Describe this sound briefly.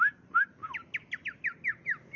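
A caged male cucak ijo (green leafbird) singing loudly in bursts.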